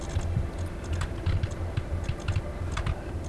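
Typing on a computer keyboard: irregular bursts of keystroke clicks while code is being entered and edited.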